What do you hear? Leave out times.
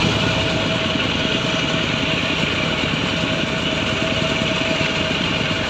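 Kubota M6040SU tractor's diesel engine running steadily under load while it drives a rotavator through mud and water.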